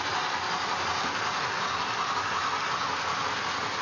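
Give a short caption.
Model steam locomotive and a long string of model coal hopper cars rolling past on the layout's track, a steady sound of wheels running on the rails that swells a little as the train passes.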